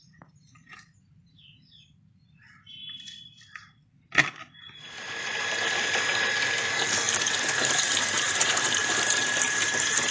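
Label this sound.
pouring water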